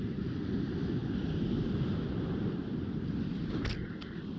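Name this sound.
ocean surf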